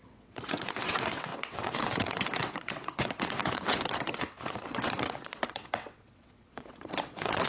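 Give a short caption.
Crinkling of a plastic snack bag of potato fries as it is handled and turned over, in bursts with short quiet pauses between.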